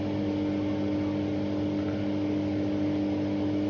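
Steady mechanical hum: a few fixed low tones over a soft, even rushing noise.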